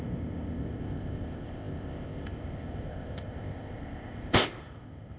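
A single shot from a PCP air rifle with a shroud silencer, one sharp crack about four and a half seconds in, fired as a chronograph velocity test. A steady background rumble runs beneath it and fades just before the shot.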